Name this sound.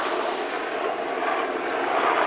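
waves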